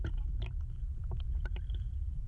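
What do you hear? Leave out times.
Lake water splashing and sloshing around a swimmer and an action camera held at the surface, over a heavy low rumble of water buffeting the camera.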